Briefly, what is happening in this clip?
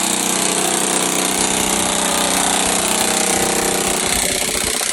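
Pneumatic air hammer with a chisel bit rattling against the sheet metal of a pickup bed side.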